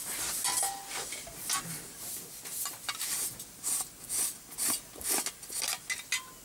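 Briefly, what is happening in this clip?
Stainless steel food thermos being handled and opened: short metallic clicks, taps and scrapes of its lid and inner container.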